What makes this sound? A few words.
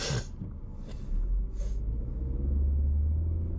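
car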